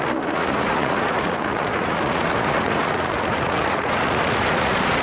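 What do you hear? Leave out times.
Airflow rushing over the camera microphone during a paragliding flight.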